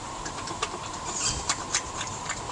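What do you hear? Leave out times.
Eurasian badgers eating peanuts from a plastic feeding tray.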